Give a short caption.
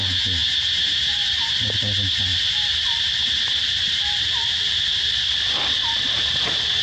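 Steady, unbroken high-pitched drone of a forest insect chorus.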